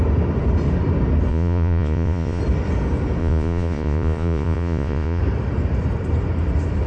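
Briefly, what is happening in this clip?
CSX coal train's hopper cars rolling past a grade crossing: a steady rumble of wheels on rail.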